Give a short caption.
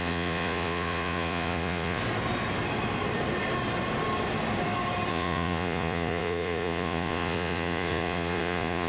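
Double-stack intermodal freight train of container well cars rolling past: a steady, loud rumble and clatter of steel wheels on rail.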